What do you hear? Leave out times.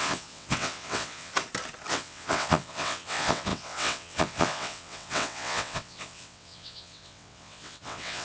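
Hands crunching and rustling chicken pieces through dry crumb coating in a metal baking tray: a dense run of small crisp crackles and clicks.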